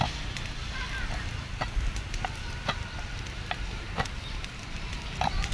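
A basketball smacking into hands as it is caught during two-handed chest passes: a few sharp slaps spaced a second or more apart, the loudest near the start and near the end. Low wind rumble on the microphone underneath.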